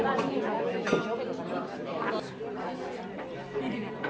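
Several people talking over one another at a dining table: indistinct chatter in a room.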